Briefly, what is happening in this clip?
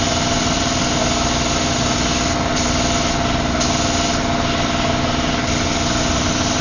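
Compressed-air spray gun hissing as it sprays primer, the airflow cutting off and starting again several times as the trigger is released and pulled, over a steady hum.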